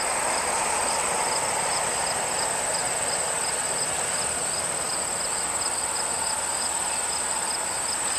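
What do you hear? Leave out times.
Insects calling steadily.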